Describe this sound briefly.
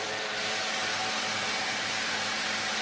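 Valtra S 353 tractor's six-cylinder diesel running steadily under load, heard from inside the cab.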